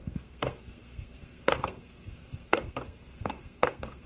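Water dripping from the drainage holes of soaked plastic seed cell packs onto a plastic tray: about five separate small taps, irregularly spaced. The drip shows the coco coir mix is wet right through.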